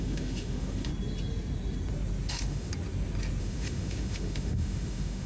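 Scattered light clicks and ticks from a hex key working bolts in an aluminium frame, with a single dull thump about four and a half seconds in, over a steady low rumble.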